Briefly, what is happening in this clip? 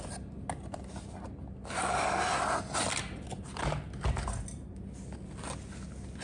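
Cardboard retail box of a die-cast model car being opened by hand.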